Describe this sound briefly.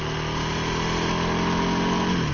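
KTM 1290 Super Duke R's V-twin engine pulling under the rider.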